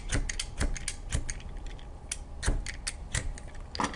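Y-shaped vegetable peeler scraping down a potato skin in a quick series of short strokes, the blade running onto a knit cut-resistant glove finger.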